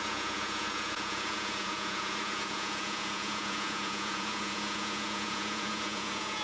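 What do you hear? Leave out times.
Engine-driven band sawmill running steadily, its blade cutting through a heavy, hard acacia log.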